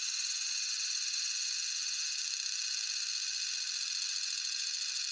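Hurricane balls, two steel ball bearings glued together, spinning fast on a glass mirror: a steady, high-pitched whir.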